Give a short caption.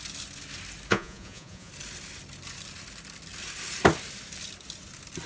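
Disposable aluminium foil roasting pan crinkling and knocking as gloved hands move and rub salt into a raw pig head in it, with irregular sharp taps and rustles.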